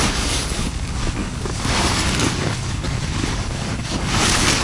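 Wind rumbling on the microphone, with several swells of rustling and crunching from someone setting up an ice-fishing tent on snow. The loudest swell comes about four and a half seconds in.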